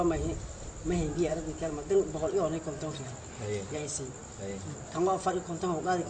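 A man talking, with crickets chirping in a steady, high-pitched trill behind him.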